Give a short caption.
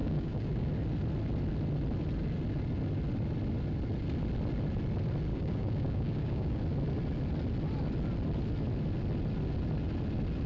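Boeing 777 jet engines at takeoff thrust, heard from inside the passenger cabin as a loud, deep, steady roar through the takeoff roll and lift-off.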